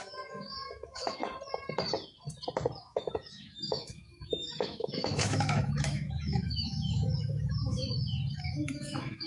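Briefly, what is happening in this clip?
Birds chirping over and over, with sharp clicks and crackles of a thin plastic bottle as a hot soldering iron is pushed through its wall.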